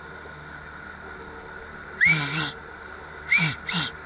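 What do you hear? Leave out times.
A boat motor hums steadily.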